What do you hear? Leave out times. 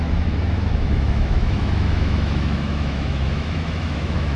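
Diesel engine of a Cat 735 articulated dump truck running steadily under load.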